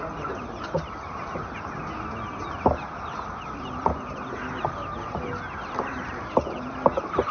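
A large flock of white chickens clucking together in a steady murmur of overlapping calls, with a few sharp taps now and then from about two and a half seconds in.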